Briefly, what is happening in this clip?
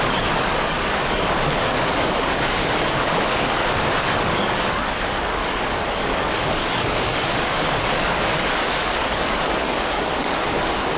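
Ocean surf washing on a shore.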